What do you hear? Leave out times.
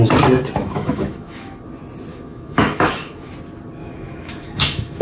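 Knocks of a wooden mandoline slicer and a kitchen knife on a wooden cutting board.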